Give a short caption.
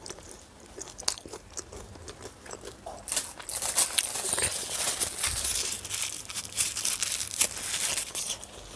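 Close-miked chewing of puri, chicken curry and yellow rice, with many small wet mouth clicks throughout.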